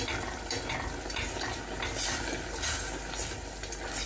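Kitchen tongs stirring and turning chunks of meat in simmering tomato sauce in a stainless steel saucepan, with light clicks and scrapes against the pot every half second or so over a faint bubbling hiss.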